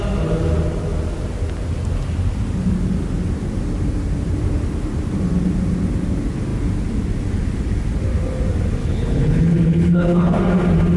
Shiva Temple, Nakasero Hill, Kampala, Uganda - Morning offerings...
The early morning hum of Kampala resonates in the dome of the temple, the city market is buzzing in the streets all around, but here inside, the priest is following his routine of morning offerings and prayers… people are dropping in on the way to work, or to the market, walk around from altar to altar, praying, bringing food offerings, ringing a bell at each altar…
11 July, 07:10